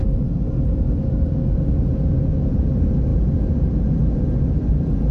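Airbus A330 decelerating on its landing roll-out, heard from the cockpit: a loud, steady low rumble of the engines in reverse thrust and the wheels on the runway.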